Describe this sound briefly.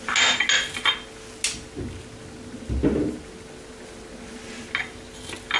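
Kitchen clatter of dishes being handled.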